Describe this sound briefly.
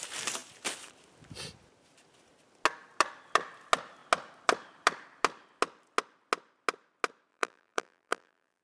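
Rustling of clothing and dry ground litter.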